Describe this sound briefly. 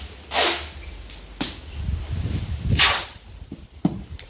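Packing tape pulled off the roll in several long, noisy strips and pressed onto a cardboard box, with cardboard rubbing and knocking in between.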